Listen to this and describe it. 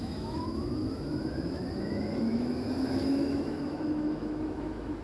Sound effects > Vehicles
17tram toleavetown
A tram is leaving a stop and speeding up. Recorded in the city center of Tampere with a Samsung phone.
city, public-transport, traffic, tram